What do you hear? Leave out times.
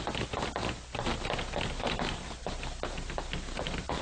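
Chalk writing on a blackboard.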